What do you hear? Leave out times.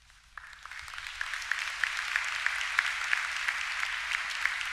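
Audience applauding.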